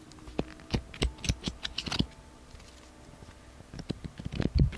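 Tarot cards being shuffled and handled: quick, faint papery clicks and taps in two clusters, one about a second in and one near the end.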